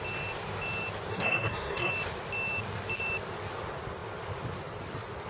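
Piezo buzzer on a downed FPV quadcopter beeping, short high-pitched beeps about two and a half a second, stopping about three and a half seconds in.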